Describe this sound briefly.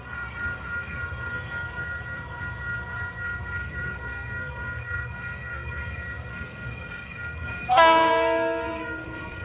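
Grade-crossing warning bells ringing steadily.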